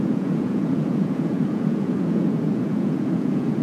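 Steady low background noise, a constant hum-like hiss of the recording's room tone, unchanging throughout with no distinct events.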